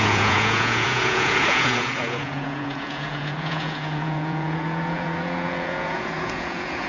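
Rally car engine running hard through a water splash, with the rush of spray thrown up. About two seconds in, the sound changes to a distant rally car approaching on a gravel forest stage, its engine a steady note that rises slowly as it nears.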